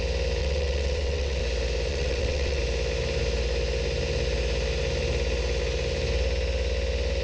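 Belt grinder's motor and belt running steadily, with a knife blade held against the belt to clean it up after heat treatment.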